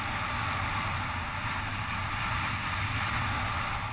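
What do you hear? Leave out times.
Steady rush of wind over a helmet-mounted action camera, with tyre hiss on wet asphalt, from a bicycle descending at speed.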